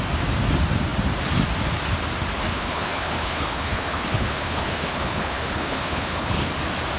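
Sea waves washing and breaking over shoreline rocks, a steady rushing hiss, with wind buffeting the microphone in the first couple of seconds.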